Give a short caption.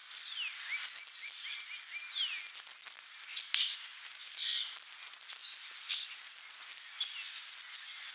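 Small songbirds chirping and singing.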